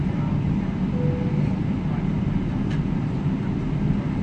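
Steady low rumbling drone inside the cabin of a Boeing 777-300 airliner rolling slowly on the ground, with a faint tick around three seconds in.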